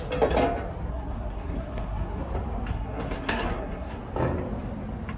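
Metal wire fan grille of an outdoor AC condenser clinking and rattling against the unit's top as it is set in place and its bolts are lined up by hand: a handful of separate clinks and short scrapes.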